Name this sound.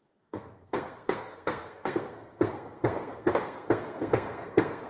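hammer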